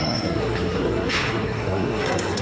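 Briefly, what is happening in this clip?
Steady low street rumble with a few sharp clinks of a steel spoon against a steel mixing bowl while sprouts chaat is stirred.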